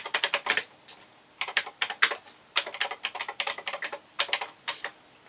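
Typing on the TI-99/4A computer's keyboard, entering a file name. The key clicks come in several quick runs with short pauses between them.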